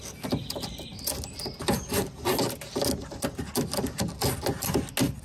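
Irregular small clicks and ticks, several a second, as a knife blade pries shattered glass pieces out of a truck door's window track and they drop and clink inside the door.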